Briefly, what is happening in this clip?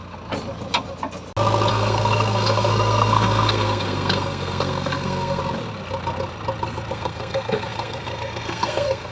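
JCB backhoe loader's diesel engine running as the machine digs and lifts, its level rising and falling with the work.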